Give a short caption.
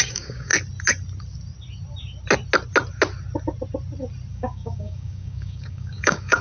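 Parrot-beak Aseel rooster clucking: short sharp clucks in small groups (one.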